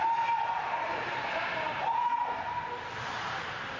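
A person's long high call held twice, each for a second or more, with a slight upward slide at the start of the first, over the noise of an ice hockey rink and its crowd.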